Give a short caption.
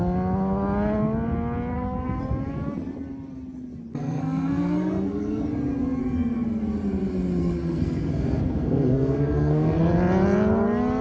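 Superbike engine revving hard on the race track.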